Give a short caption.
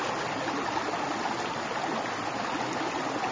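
Steady rush of flowing water, with a faint high insect chirping repeating at an even pace.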